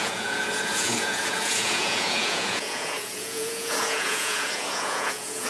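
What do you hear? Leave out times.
Vacuum cleaner running with its nozzle drawn over a cat's fur.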